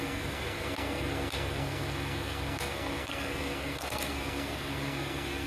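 Sharp plastic clicks from a Costar T310 doorbell receiver's plastic casing being worked open by hand after its screw is out, a few single clicks and then a quick cluster of three near the end, over a steady low hum.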